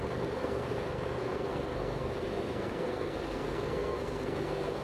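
Steady hum of city traffic, an even rumble with no single vehicle standing out.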